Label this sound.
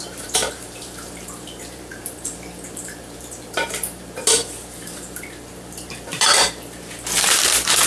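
cookware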